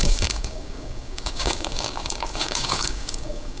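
A sticker being peeled off its backing and the sticker sheet crinkling as it is handled, heard as irregular crackles and small sharp clicks.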